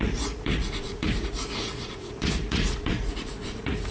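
Chalk writing on a blackboard: a string of sharp taps and short scratching strokes, uneven in spacing, over a faint steady hum.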